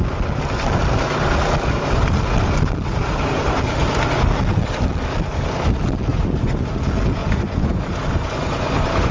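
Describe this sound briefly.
Loud, steady wind buffeting the microphone.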